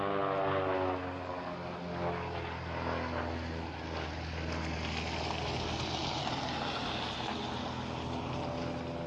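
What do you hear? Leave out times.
Aerobatic airplane flying overhead.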